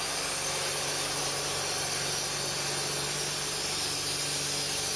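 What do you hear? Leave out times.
Ford F-650 tow truck's Cummins diesel engine idling steadily.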